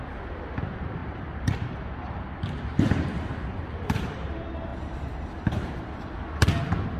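A jokgu ball being kicked and bouncing on the court in a rally. There are about five sharp smacks, roughly a second apart, and the loudest comes near the end.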